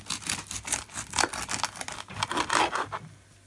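Serrated bread knife sawing through a crusty loaf of Irish brown bread on a wooden board: a run of quick rasping strokes that stops about three seconds in, with a short knock near the end.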